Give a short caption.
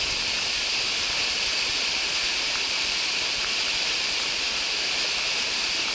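Rain-swollen river rushing fast over a shallow, debris-strewn bed: a steady, hissing rush of white water.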